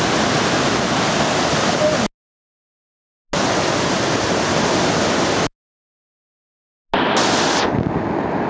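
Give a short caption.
A waterfall cascading over rocks into a pool: a steady rush of falling water.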